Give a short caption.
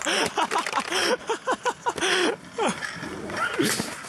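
Young men's voices talking and exclaiming, with a few sharp clicks among them.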